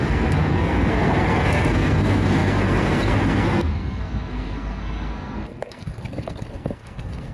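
Steady rumble of a moving vehicle that cuts off abruptly a little before halfway through, giving way to a quieter background with scattered clicks.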